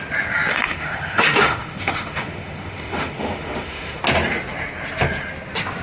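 Scattered knocks and clatter in a metal-sided livestock truck box, the loudest a sharp double knock about one and a half seconds in, with lighter knocks later.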